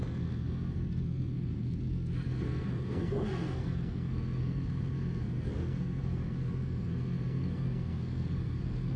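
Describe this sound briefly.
Yamaha R6's inline-four engine breathing through an Akrapovič full-system exhaust.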